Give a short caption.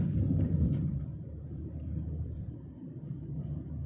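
A car driving.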